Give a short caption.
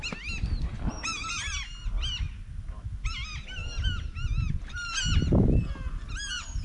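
A flock of birds calling over the river: many short, arched, harsh calls overlapping in quick clusters.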